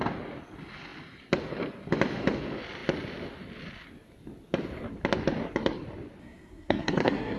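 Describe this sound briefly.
A fireworks display.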